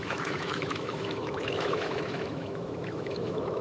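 Water splashing and trickling as a mesh keepnet is dunked and set in shallow river water, the splashes mostly in the first two seconds.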